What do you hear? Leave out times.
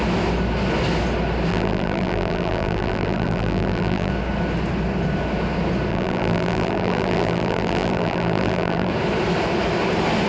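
Miami-Dade Metrorail train car running along the track, heard from inside the car: a steady rumble of wheels on rail with a faint, steady high tone over it.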